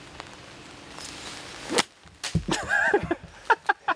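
A golf club swishing through a short chipping swing and striking the ball off the grass with one sharp click about two seconds in, followed by a brief voice exclamation.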